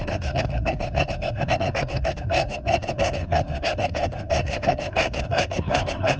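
Scratching the coating off a lottery scratch-off ticket with a hand-held tool: quick, rasping back-and-forth strokes, several a second.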